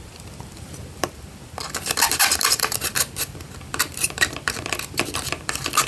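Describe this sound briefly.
Wooden-handled brush scraping and crumbling pressed eyeshadow out of the pans of a plastic palette: a run of quick scratches and clicks.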